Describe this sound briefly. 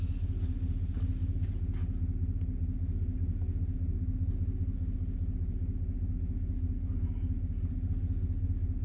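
Pickup truck engine idling: a steady low, fast-pulsing rumble.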